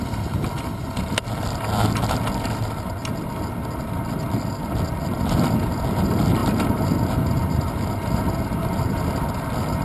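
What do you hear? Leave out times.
Steady rumble of wind and road vibration picked up by a handlebar-mounted GoPro Hero 2 as a bicycle rolls along a city street, with a few light knocks from bumps.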